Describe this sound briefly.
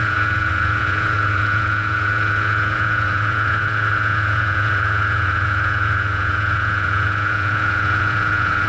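Steady drone of a small aircraft engine and propeller running at constant power in flight, with no change in pitch or level.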